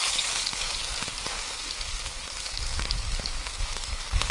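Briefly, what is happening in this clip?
Cod heads frying in hot vegetable oil and salt-pork fat in a cast iron pan: a steady sizzle with many small crackling pops.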